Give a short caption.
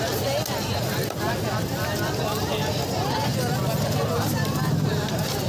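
A large wooden-handled knife chopping fish on a wooden block, giving a few sharp knocks, over a steady low rumble and background voices.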